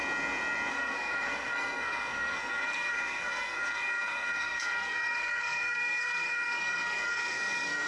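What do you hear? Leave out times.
Tail end of a freight train rolling away over a grade crossing.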